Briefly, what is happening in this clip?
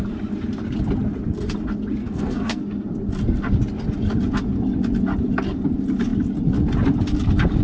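115 hp outboard motor idling steadily over a low rumble of wind and sea, with a few scattered sharp knocks.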